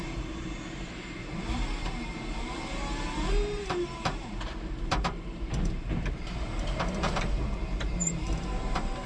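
Electric forklift at work: motor and hydraulic whines that glide up and down in pitch over a low rumble, with several sharp clunks and rattles from the mast and forks handling the load.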